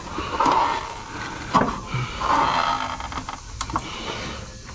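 Hands pulling and twisting at the plastic fan grille and centre cap of an air-conditioner condenser unit: scraping and creaking of plastic with several sharp clicks, one a little under two seconds in and a cluster a little after the middle.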